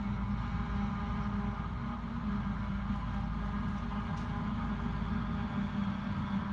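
Claas self-propelled forage harvester chopping a grass swath for silage, its engine and chopping gear running steadily with a tractor working alongside. The machines make a constant drone with a steady low hum.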